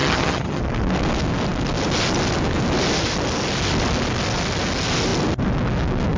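Loud, steady wind rushing over the microphone of a camera carried on a hang glider in flight, with one very brief dropout about three quarters of the way through.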